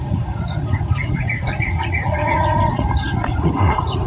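Small birds chirping here and there over a low rumble, with one sharp click about three and a half seconds in.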